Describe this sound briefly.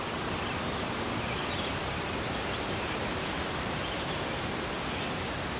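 Outdoor nature ambience: a steady soft hiss with birds calling high and thin, a few short trills and whistles.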